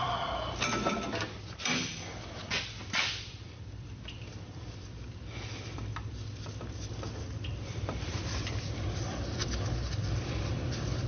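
John Deere 5075E's diesel engine running with a steady low hum that grows louder through the second half, with a few sharp metal clinks and knocks in the first three seconds or so as hands work at a filter on the engine.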